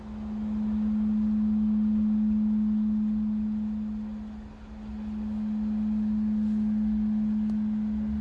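Bronze church bell 'Michael' (strike note A-flat, cast 2006 by Rudolf Perner) ringing, heard close up in the bell chamber. Its low hum note sounds steadily and swells and fades about every five seconds.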